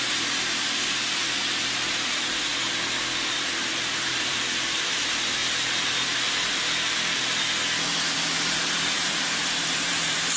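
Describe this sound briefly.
CKDQ 500/600 bridge saw running and sawing, a steady machine noise.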